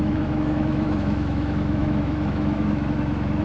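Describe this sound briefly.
Small motorboat's engine running at a steady low speed.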